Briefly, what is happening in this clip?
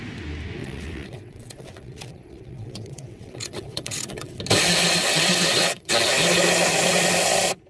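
Handheld power driver spinning out the bolts of the towing eyelet bracket, in two runs.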